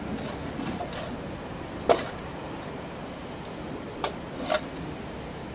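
Shovel blade being driven into hard, dry, stony ground by hand, a few separate chopping strikes with the loudest about two seconds in and two more close together near the end, over a steady faint hiss.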